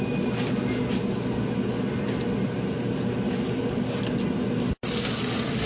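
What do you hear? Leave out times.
Egg-battered cod fillets sizzling steadily in oil in a frying pan, with a few sharp clicks of a metal spatula against the pan.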